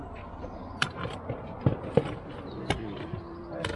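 Small die-cast and plastic toy vehicles clinking and knocking against each other as hands rummage through a cardboard box of them, a few scattered clicks.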